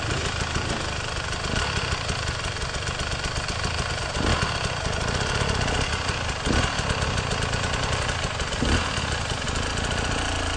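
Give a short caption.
Off-road enduro motorcycle engine revving in rising and falling bursts as it is ridden over a hard enduro trail.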